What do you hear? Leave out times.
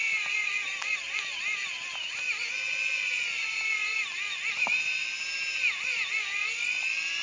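A sharp click.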